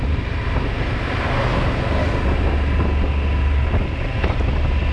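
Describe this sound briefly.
Yamaha XT1200Z Super Ténéré's parallel-twin engine running under way, with wind rushing over the microphone. The engine note rises and falls a few times as the throttle changes through the bends.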